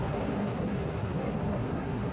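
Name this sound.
surf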